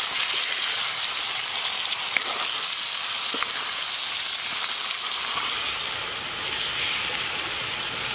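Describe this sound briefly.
Fish steaks and chilies frying in a black wok over a wood fire, a steady sizzle.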